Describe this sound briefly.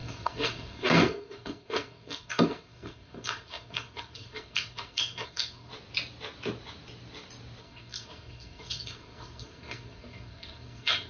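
Metal spoon and chopsticks clinking against bowls and plastic food containers during a meal.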